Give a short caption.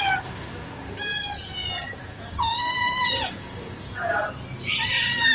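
A kitten meowing.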